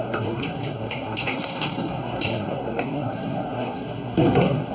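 Liquid dripping and sloshing in a small pot as long wet hair is dipped and worked in a watery hair-toner mixture, with light clinks of the pot; a louder clatter and splash a little over four seconds in.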